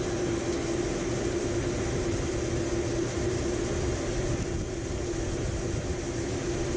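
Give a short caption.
Regional push-pull train of double-deck coaches with an electric locomotive running in along the station track, with a steady hum of running gear and traction.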